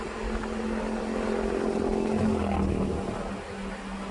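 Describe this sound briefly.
Wind buffeting the microphone over the low rumble of a moving car.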